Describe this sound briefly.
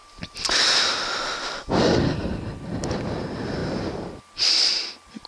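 A person breathing close to the microphone.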